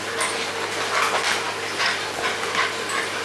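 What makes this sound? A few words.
dog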